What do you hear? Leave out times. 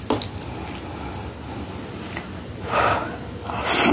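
Close-up eating sounds.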